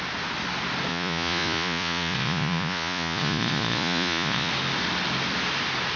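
Highway traffic: a steady rush of passing vehicles, with a low engine drone that swells about two seconds in and again a second later.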